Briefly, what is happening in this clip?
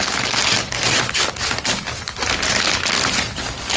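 Scissors cutting along the edge of a stiff kraft-paper mailer, and the paper crinkling and rustling as it is handled and pulled open.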